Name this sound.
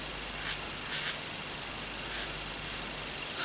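marker pen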